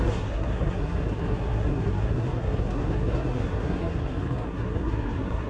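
Camper van driving along at steady speed, heard from inside the cab: a steady low rumble of engine and tyre-on-road noise.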